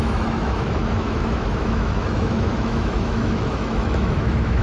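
Steady rumble and road noise of a motor vehicle in motion, heaviest in the low end, with a faint steady hum.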